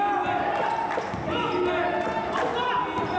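A basketball bouncing on an indoor court during live play, with players' and spectators' voices.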